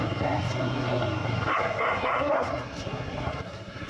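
Dogs barking, a few short barks about two seconds in, over a steady low hum.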